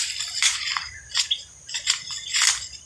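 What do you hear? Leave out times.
Dry corn husks and leaves crackling and tearing as ears of dried corn are picked and husked by hand: irregular crunches and rustles.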